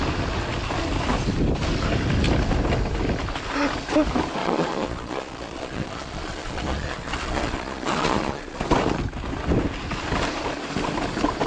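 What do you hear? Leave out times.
Wind rushing over the camera's microphone as a Haibike AllMtn 6 electric mountain bike descends a rough snowy track at speed, with frequent knocks and rattles from the bike over the uneven ground.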